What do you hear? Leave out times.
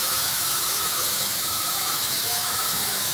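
Sliced onions deep-frying in hot oil in a steel pan: a steady sizzle, the onions fried golden brown and ready to come out.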